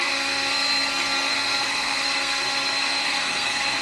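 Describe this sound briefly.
Electric heat gun with a reflector nozzle switched on.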